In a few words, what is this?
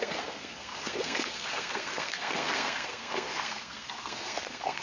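wading footsteps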